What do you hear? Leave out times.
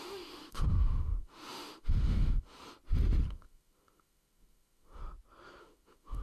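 A person's strained breathing and grunts of effort while trying to pull a thin metal chain apart by hand.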